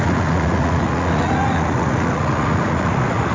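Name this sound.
background noise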